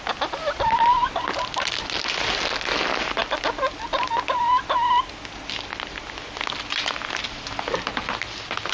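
Hens clucking, with two runs of short, wavering calls about one second and about three and a half seconds in, over scattered clicks and rustling.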